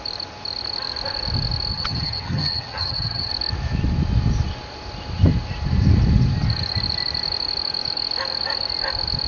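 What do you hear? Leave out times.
Insects trilling in the grass: a steady high-pitched buzz that breaks off and starts again several times.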